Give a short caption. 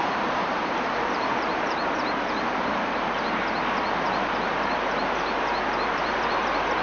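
Distant three-cylinder Peppercorn A1 Pacific steam locomotive 60163 Tornado working a train steadily up a long climb, heard across open country as an even, unbroken exhaust sound.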